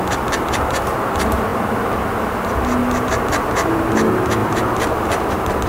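Steel Nikko dip-pen nib scratching across sketchbook paper in many quick short strokes, each a faint sharp scratch.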